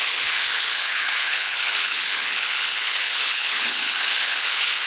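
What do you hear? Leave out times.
Angle grinder with a diamond polishing pad running against a tile edge: a loud, steady high hiss.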